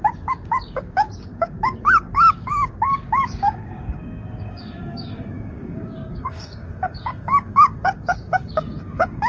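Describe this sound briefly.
Very young Siberian husky puppy whimpering, a long string of short, high squeaks coming in quick runs with brief pauses between them.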